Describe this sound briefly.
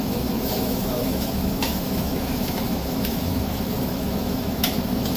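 Food frying in a small pan on a gas burner while a metal spoon stirs it, with a few brief clinks of the spoon against the pan, over a steady low rumble.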